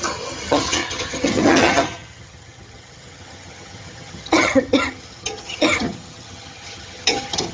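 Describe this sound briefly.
A perforated steel spatula scraping and clanking against a steel kadai as diced potatoes, peas and spinach are stirred, over a steady sizzle of the vegetables frying.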